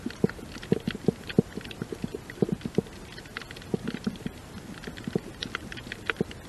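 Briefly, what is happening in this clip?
Underwater crackle of a shallow coral reef.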